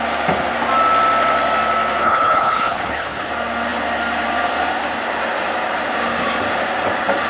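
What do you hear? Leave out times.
Tatra 815 UDS-114 telescopic excavator working: its engine and hydraulics run under changing load as it digs and swings a bucket of soil, with a whine that rises and falls in pitch.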